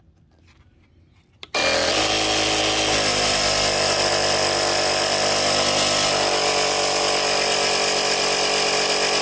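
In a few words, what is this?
air compressor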